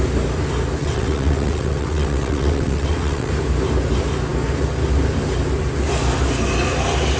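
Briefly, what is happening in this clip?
LG washing machine running with a steady low rumble.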